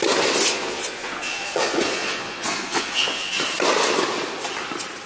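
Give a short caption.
Tennis groundstroke rally.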